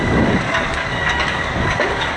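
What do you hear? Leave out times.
Grapple truck's hydraulic knuckle-boom loader at work: a steady high whine over the running engine.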